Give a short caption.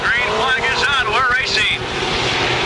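Engines of several mini stock race cars revving, their pitch rising and falling over and over as the cars accelerate, lift and pass.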